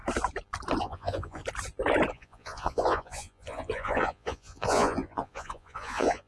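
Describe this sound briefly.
Kayak paddle strokes.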